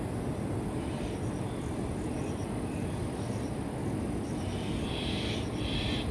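Outdoor ambience: a steady low rumble with faint, repeated high chirps throughout, and two short, louder buzzy chirps about five and six seconds in.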